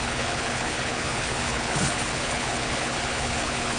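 Room tone in a pause between words: a steady hiss with a faint hum, and a brief soft sound about two seconds in.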